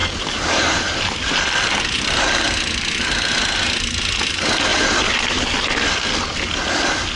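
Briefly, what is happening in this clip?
Norco Sight A2 full-suspension mountain bike ridden along dirt singletrack: tyres rumbling steadily over the ground, with frequent knocks and rattles from the bike as it runs over bumps and rocks.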